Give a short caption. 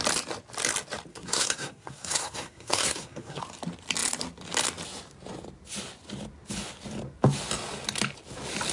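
Hands squeezing and kneading slime, a dense run of sticky crackles and pops.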